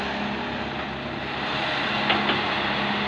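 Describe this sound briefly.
John Deere 595D wheeled excavator's diesel engine running steadily as it digs.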